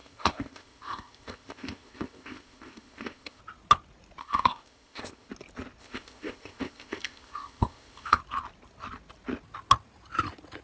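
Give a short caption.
A stick of school chalk being bitten and chewed close to the microphone: a steady run of sharp, irregular crunches and snaps.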